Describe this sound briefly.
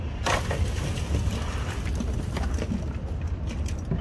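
Footsteps crunching on loose, freshly graded dirt.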